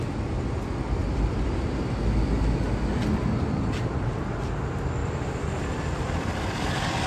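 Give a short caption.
Rumbling noise of a train standing at a station platform, slowly growing louder.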